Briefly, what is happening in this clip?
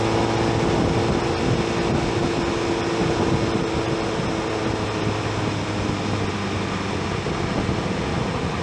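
Motorcycle engine running at cruising speed.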